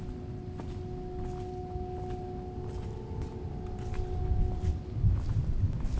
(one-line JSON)
{"title": "Rybí trh, Město, Opava, Czechia - Lešení na kostele ve větru", "date": "2020-08-04 23:32:00", "description": "Aiolská harfa vytvořená z kovového lešení na kostele Nanebevzetí Panny Marie, nahráno v noci a ve větru", "latitude": "49.94", "longitude": "17.90", "altitude": "270", "timezone": "Europe/Prague"}